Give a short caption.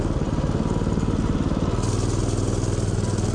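Small single-cylinder gas engine of a mini bike running steadily while it is ridden.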